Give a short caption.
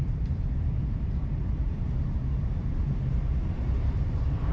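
Cabin noise inside a Renfe Class 112 high-speed train coach as it rolls along: a steady low rumble.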